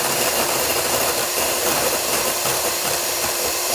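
Electric hand mixer running steadily, its beaters whipping egg whites in a bowl toward soft peaks; a steady motor hum under the whisking noise.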